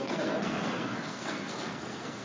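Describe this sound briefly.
Boxing sparring.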